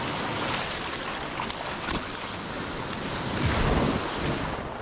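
Ocean surf breaking and washing up the shore, with wind buffeting the microphone; a wave surges loudest about three seconds in, then the wash eases off.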